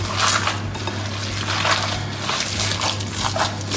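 Wet squelching of minced beef and pork mixture being kneaded and squeezed by a gloved hand in a glass bowl, an irregular squish about every second, over a steady low hum.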